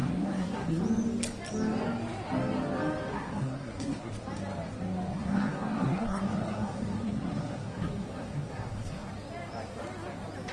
Thessaloniki, Greece - Navarinou pedestrian road
A dance academy did a happening in Navarinou pedestrian road in order to be advertised. Various dancers danced tango etc. A lot of people enjoyed the unexpected event!
Ελλάδα, European Union, 18 July 2013